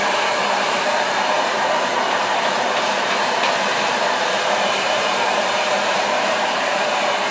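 Handheld hair dryer running steadily, blowing a bathed baby goat's wet coat dry.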